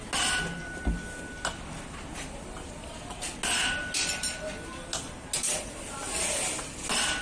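A hammer strikes a steel part of a truck's crown-and-pinion differential assembly three times, about three seconds apart. Each blow rings briefly with a clear metallic tone, and lighter metal clinks fall between them.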